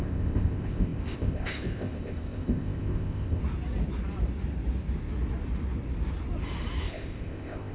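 Freight train of covered hoppers, boxcars and tank cars rolling slowly past close by: a steady low rumble of wheels on rail, with short bursts of high-pitched hissing noise about one and a half seconds in and again about six and a half seconds in.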